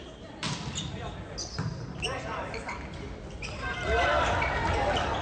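Volleyball struck hard during a rally in a large indoor hall: two sharp hits about a second apart, then players' shouts and crowd cheering swell from about three and a half seconds in.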